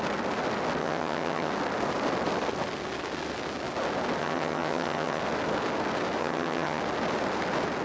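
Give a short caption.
Riding noise from a Suzuki SV650 at speed: steady wind rush over the microphone with the V-twin engine running underneath.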